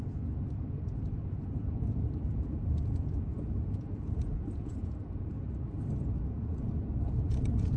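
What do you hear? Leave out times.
Steady road noise inside a moving car's cabin: tyre and engine rumble at highway speed.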